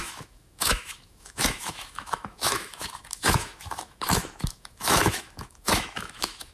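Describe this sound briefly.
Fingers squeezing and pulling soft, sticky modelling clay, making an irregular run of crackles, pops and sticky snaps.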